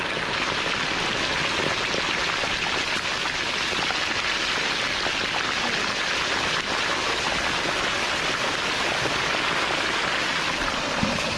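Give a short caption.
Pork neck pieces deep-frying in a large wok of hot oil: a steady, dense sizzle and crackle of bubbling oil, the first fry of a double-fry for crispy sisig.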